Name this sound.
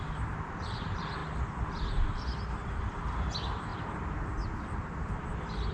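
bird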